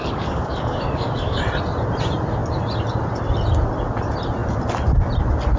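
Wind rumbling on the microphone outdoors, with faint bird chirps scattered through and a couple of soft thumps about five seconds in.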